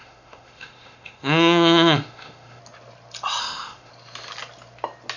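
A man chewing food, with faint small clicks, gives one long hummed 'mmm' of enjoyment about one and a half seconds in, then a short breathy sound about two seconds later.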